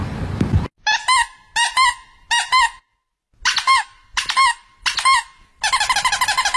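A brief burst of noise at the start, then short high-pitched squeaks, each bending in pitch, while a finger presses a piglet's snout. The squeaks come mostly in pairs about once a second, then turn into a fast run of about eight a second near the end.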